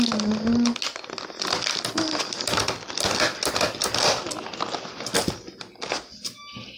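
Scissors cutting through a stiff clear plastic toy package, the plastic crackling and crinkling in irregular sharp clicks.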